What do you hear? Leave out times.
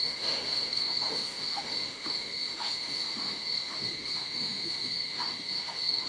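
Crickets chirping steadily in a fast, even high-pitched trill, with scattered brief clicks and faint scuffling sounds from a puppy and kitten play-fighting on concrete.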